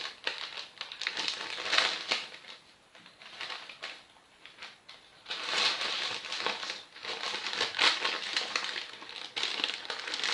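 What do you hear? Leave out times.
Sheets of baking paper crinkling and rustling in the hands as a crêpe roll is rolled up and wrapped in them, loudening and easing off in uneven spells.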